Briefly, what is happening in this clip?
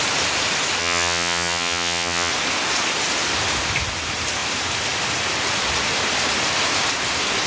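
Heavy rain falling in a steady, dense downpour.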